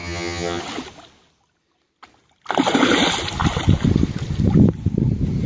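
A hooked fish thrashing and splashing at the water's surface close to the bank, under a loud, gusty low rumble on the microphone. The sound cuts out completely for about a second before the splashing comes in.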